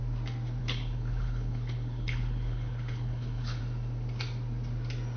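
Light, irregular clicks and taps from a paper brochure being handled and its pages turned, over a steady low electrical hum.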